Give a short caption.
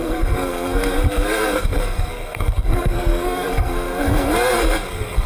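GasGas dirt bike engine revving up and down repeatedly as it is ridden along a rough trail, heard through a helmet-mounted camera with low buffeting thumps on the microphone.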